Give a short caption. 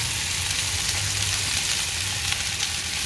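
Sauced chicken pieces and ribs sizzling on foil over the grill's gas burners: a steady hiss.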